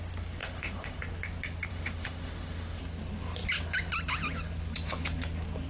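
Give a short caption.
Raccoon eating crackers: a run of sharp, irregular crunching clicks as it chews and picks at crumbs on a wooden shelf.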